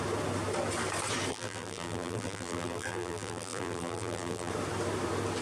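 Plastic spice box and its lid clicking and knocking as it is handled and opened: a run of short light clicks, most of them in the first four seconds, over a steady low hum.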